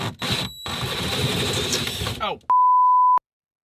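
Power drill boring a 20 mm hole in a water tank: a steady high motor whine under the grinding of the bit, in a few spurts for about two and a half seconds. Then a man's "Oh" and a loud single-tone censor bleep covering a word.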